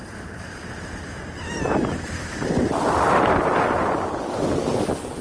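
Rushing wind and water at the bow of a moving boat, over the low steady hum of its engine. The rush swells loudly from about two and a half seconds in, with a brief faint squeak just before.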